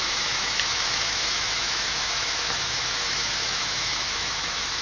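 Shredded savoy cabbage sizzling steadily in a frying pan as it caramelizes.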